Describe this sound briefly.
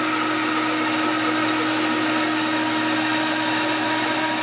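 Bandsaw running steadily while its blade rips through a block of oak: a constant motor hum under the blade's cutting noise.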